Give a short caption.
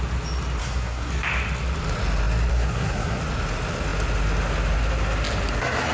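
MAN rear-loader garbage compactor truck's diesel engine running with a steady low rumble as the truck pulls slowly away.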